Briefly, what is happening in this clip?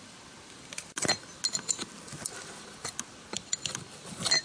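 Open-end steel wrench clinking against the bolts and cast body of a car-wash pressure pump's three-port head as the bolts are worked: irregular sharp metal clicks and clinks, a few of them much louder.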